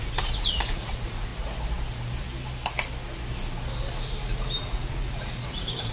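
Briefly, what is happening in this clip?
Small birds chirping and calling in short rising and falling notes, over a low steady hum, with a few sharp clicks scattered through.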